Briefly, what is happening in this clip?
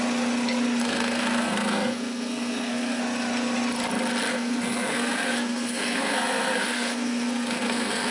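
Wood lathe running with a steady motor hum while a hand-held turning chisel cuts a spinning wooden spindle, the rough hiss of the cut swelling and fading as the tool moves along the work.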